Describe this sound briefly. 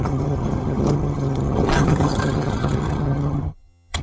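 A car driving on a wet road, heard from inside the cabin: steady engine hum and tyre noise.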